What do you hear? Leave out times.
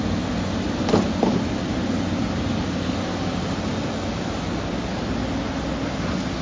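Heavy diesel machinery at a sand pit, an excavator working beside dump trucks, running with a deep rumble.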